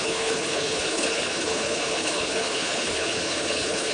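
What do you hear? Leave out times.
Electric countertop blender running steadily, blending avocado shake, its motor giving an even, unchanging tone.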